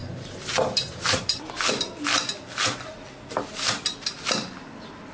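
Chinese cleaver chopping scallions on a wooden chopping board: sharp knocks of the blade on the board about twice a second, thinning out near the end.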